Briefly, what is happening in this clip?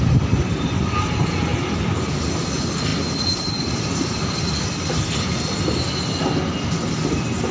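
Argo Cheribon train's executive and economy passenger coaches rolling past: a steady rumble of wheels on rails.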